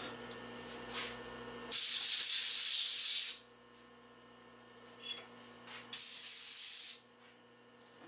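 Two loud blasts of compressed air, one of about a second and a half and a shorter one about four seconds later, blowing metal chips out of a freshly tapped spark plug hole in a cylinder head.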